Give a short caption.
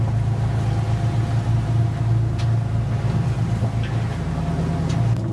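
A fishing boat's engine running with a steady low hum, under a rough, uneven rumble.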